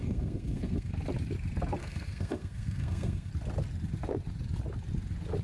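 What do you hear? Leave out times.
Footsteps knocking irregularly on loose wooden planks of a walkway over water, over a loud, steady low rumble.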